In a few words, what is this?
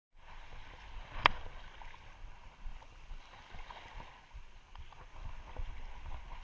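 water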